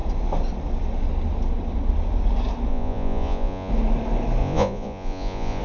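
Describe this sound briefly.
City street traffic: cars passing on a wet road.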